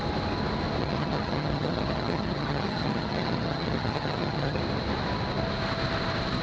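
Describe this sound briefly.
Lake Buccaneer amphibian's pusher-mounted four-cylinder engine running steadily under a heavy rush of wind and water noise, with a steady high whine, as the flying boat skims the water. The sound is picked up by a wing-mounted camera exposed to the airflow.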